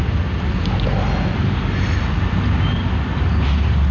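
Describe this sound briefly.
Steady low rumble of wind buffeting the microphone, with a few faint ticks and scratches of hands working in the mud at an eel hole.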